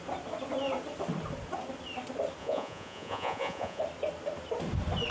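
Chickens clucking and calling in many short, repeated calls, with small high chirps among them. A dull low thump comes about four and a half seconds in.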